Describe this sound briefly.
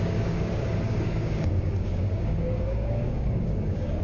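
City bus running through traffic, heard from inside the passenger cabin: a steady low engine and road rumble, with a rising whine over the last part as the bus gathers speed.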